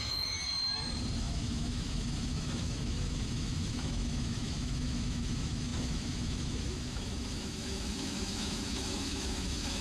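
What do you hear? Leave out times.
DB class 01.10 steam locomotive 01 1066 steadily hissing steam while shunting at walking pace.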